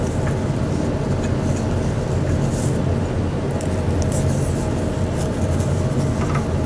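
Steady low background hum, with a few faint soft rustles and ticks of a fabric ribbon being tied into a bow.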